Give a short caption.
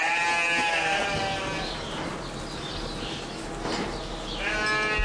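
Sheep bleating loudly, several long bleats one after another.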